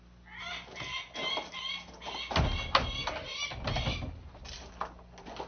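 A captive bird of prey calling over and over in short, harsh, chattering notes, with a few low thumps and knocks about halfway through.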